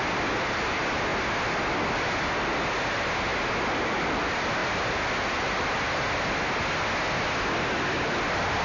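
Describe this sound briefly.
Mini Talon RC plane in flight heard from its onboard camera: a loud, steady rush of wind and electric pusher propeller noise, with no change in level throughout.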